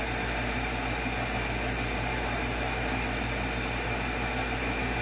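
Steady low machine hum with an even hiss.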